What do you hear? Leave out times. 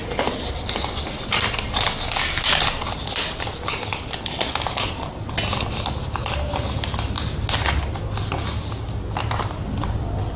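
A sheet of paper being folded and creased by hand into an origami crane: dense rustling and crackling with quick, crisp snaps as the creases are pressed.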